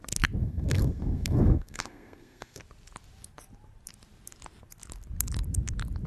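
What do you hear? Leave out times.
Wet mouth sounds close to the microphone: many sharp clicks and smacks, with three longer low rushes of noise in between.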